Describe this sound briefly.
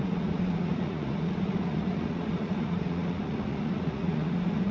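Inside a Toronto streetcar under way: a steady rumble with a low hum from the car running on its rails.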